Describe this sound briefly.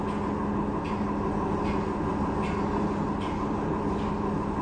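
Transit bus running, heard from inside the passenger cabin: a steady engine and drivetrain hum with scattered light clicks and rattles.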